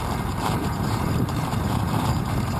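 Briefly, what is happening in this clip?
Steady wind and road noise on a handlebar-mounted action camera's microphone during a bicycle ride through city traffic.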